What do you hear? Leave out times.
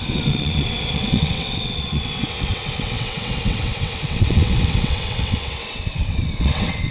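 Motors of a 1/14-scale RC Komatsu WA470-6 wheel loader whining as it drives and lifts its bucket, the pitch sliding slowly down, over gusts of wind rumbling on the microphone.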